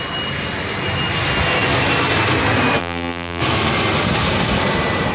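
Twin rear-engined regional jet flying low overhead with its landing gear down. The engine noise swells over the first couple of seconds and then holds, and a whine in it slowly falls in pitch.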